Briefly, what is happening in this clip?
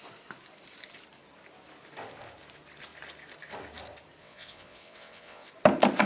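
Light clicks and rustling from gloved hands handling fireworks shell hemispheres.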